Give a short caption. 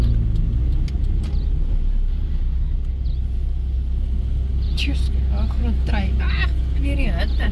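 Chevrolet Spark's small engine running on the move, heard from inside the cabin.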